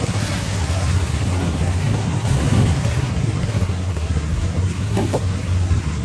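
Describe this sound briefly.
Engine of a large wooden fishing boat running under way, a steady low drone with no change in speed.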